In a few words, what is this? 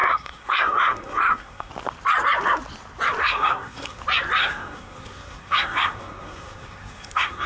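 dog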